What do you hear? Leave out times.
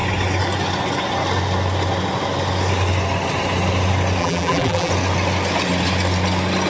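Kubota 70-series rice combine harvester's engine running steadily at working speed while cutting, a pulsing drone.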